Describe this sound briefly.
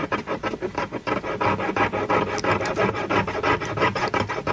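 Jeweler's saw with a fine 2/0 blade sawing through a coil of 16-gauge varnished copper wire to cut jump rings.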